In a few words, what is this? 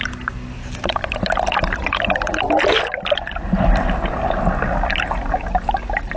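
water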